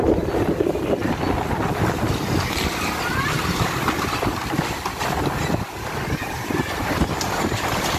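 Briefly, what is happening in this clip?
Strong stormy wind buffeting the phone's microphone: a loud, uneven rumble that swells and eases in gusts.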